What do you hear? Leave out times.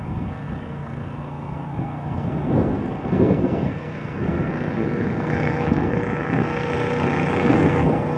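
Off-road desert race trucks' engines revving hard as they run past, pitch rising and falling as they accelerate and lift.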